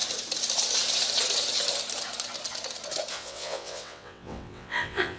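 Small dog scampering on a wooden floor, its claws clicking, over a steady hiss; two short louder sounds come near the end.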